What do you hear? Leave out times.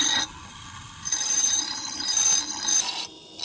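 Steel chisel being ground on a bench grinder's stone wheel.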